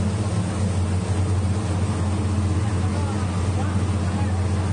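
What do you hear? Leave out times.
An engine running steadily at constant speed, a low, even hum with noise over it, and faint voices in the background.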